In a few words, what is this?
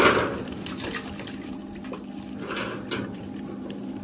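fish splashing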